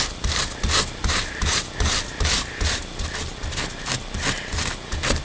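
Wet wipe rubbed back and forth over a textured craft plate in quick scrubbing strokes, about four a second, wiping off wet paint paste.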